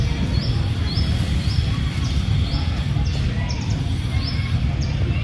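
A short, high chirp repeating at a steady pace, about every half second, over a steady low rumble.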